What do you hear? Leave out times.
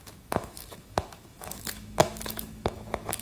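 Foam-bead slime (floam) being peeled out of a plastic palette tray and squeezed by hand, giving dense, irregular sticky crackles and pops.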